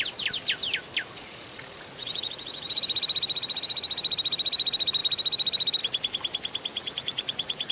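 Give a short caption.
Several birds singing and calling: quick chirps, whistles and fast trills overlapping.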